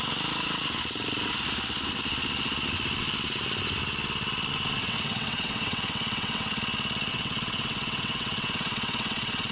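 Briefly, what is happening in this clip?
Motorcycle engine running steadily on a trail ride.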